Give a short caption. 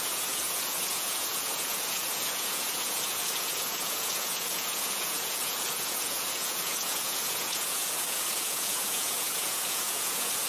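Steady rain falling: an even, unbroken hiss of many drops, with no thunder or other events.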